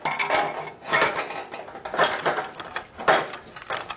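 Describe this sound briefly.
A new catalytic converter exhaust pipe clanking and scraping against metal as it is handled into position under a truck.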